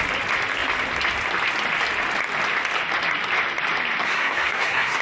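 Audience applauding steadily, a dense continuous patter of clapping.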